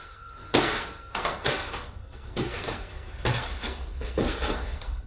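A series of irregular knocks and thuds, roughly one every half to one second, the loudest about a second in.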